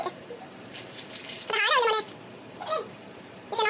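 A high-pitched, wavering vocal call, about half a second long, bending up and then down about two seconds in, with shorter, fainter calls near the end.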